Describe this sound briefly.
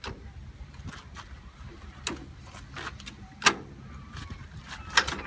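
1930s Fordson tractor's four-cylinder engine being hand-cranked and not catching: irregular clanks and knocks.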